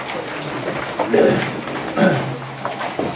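Paper pages of a book being turned and handled close to the microphones, with light rustling and clicks, and a few short, low murmurs of a man's voice.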